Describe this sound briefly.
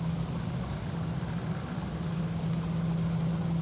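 Distant Airbus A321-211 jet engines (CFM56) running at a steady low hum, with no spool-up yet. A steady high-pitched insect buzz from the grass runs under it.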